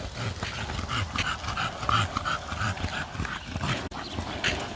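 English bulldog panting in quick, repeated puffs while riding a skateboard, over the steady low rumble of the skateboard's wheels rolling on asphalt, with a few scattered clicks.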